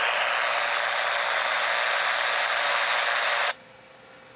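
Icom IC-T90A handheld radio's speaker hissing with loud static for about four seconds, starting and cutting off abruptly. This is the scan stopping on a channel, holding for its four-second pause, and moving on.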